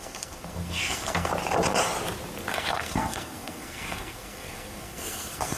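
Soft paper rustling and a few light taps as a page of a picture book is turned.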